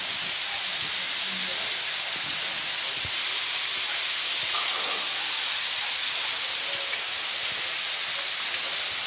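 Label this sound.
waterfall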